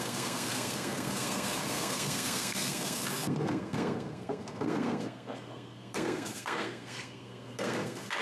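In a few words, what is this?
water, metal trays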